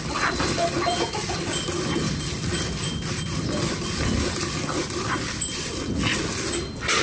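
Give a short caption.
Hand-milking a Gir cross cow: streams of milk squirting from the teat into a steel bucket that holds foamy milk, in quick repeated spurts.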